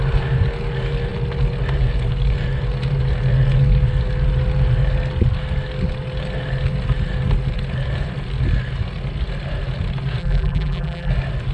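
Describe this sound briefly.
Wind rumbling over a camera microphone while cycling on a road.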